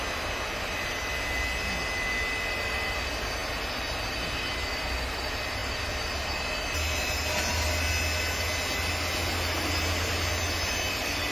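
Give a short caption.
CNC wood turning lathe running, spinning a wooden spindle blank while the cutter shapes it: a steady mechanical whir.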